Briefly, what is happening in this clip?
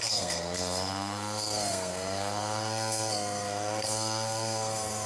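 Brush cutter's small engine running at high speed.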